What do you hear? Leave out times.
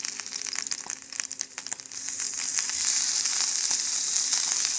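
Beef steaks searing in hot oil in a frying pan.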